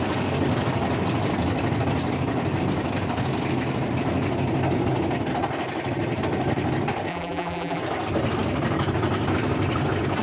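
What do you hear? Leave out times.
Mine-train roller coaster cars running along the track: a loud, steady rumble that wavers in strength without a break.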